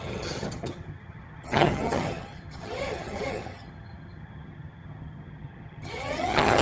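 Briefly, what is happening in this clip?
Toyota electric forklift running.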